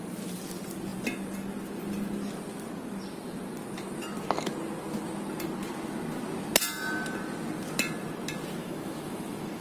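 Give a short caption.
Circlip pliers and the wheel bearing's lock clip clicking against the steel steering knuckle as the clip is worked out of the bearing bore: a few sharp metallic clicks with a short ring.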